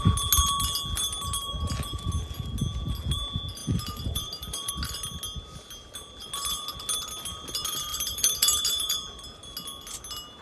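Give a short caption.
A small brass bell on a Gaddi dog puppy's collar jingles and rings on and off as the puppy moves, with a steady ringing tone and little clinks.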